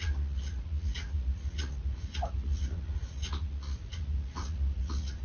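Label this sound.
dog comb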